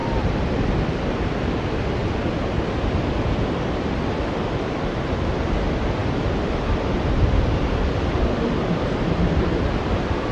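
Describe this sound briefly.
Waves breaking in a rough, wind-whipped sea and wind blowing: a steady, loud rushing noise with no breaks, with a rumble that comes and goes at the low end.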